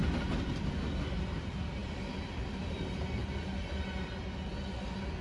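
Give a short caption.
Coal hopper cars of a freight train rolling past at speed.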